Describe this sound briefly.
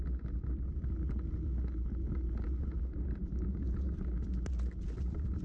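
A mountain bike ridden over a bumpy dirt path, with the camera mounted on the rider or bike: a steady heavy low rumble of wind and tyres on the microphone, broken by frequent sharp clicks and rattles from the bike.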